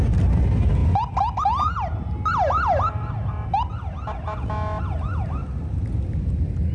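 Wind buffeting the microphone for about two seconds, then police motorcycle sirens chirping in a quick series of short rising-and-falling whoops, with a brief pulsing tone partway through.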